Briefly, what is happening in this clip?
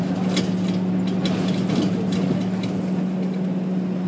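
Volvo B10BLE single-deck bus heard from inside while on the move.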